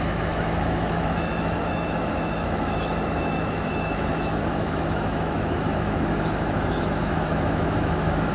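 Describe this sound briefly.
Alsthom ALS-class diesel-electric locomotive with a Caterpillar engine running as it hauls a train of tank wagons closer, its steady engine hum growing louder.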